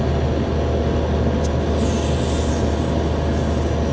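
The reach-in cooler's hermetic compressor and condensing unit running with a steady hum as the refrigeration system pulls the box down after restart. A faint click and a brief faint hiss come near the middle.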